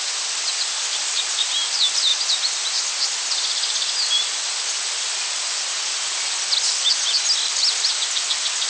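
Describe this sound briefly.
Forest ambience: small songbirds singing in quick trills and chirps through most of the stretch, over a steady high-pitched whine and soft hiss.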